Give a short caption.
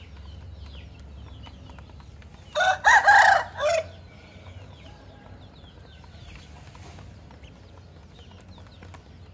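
Rooster crowing.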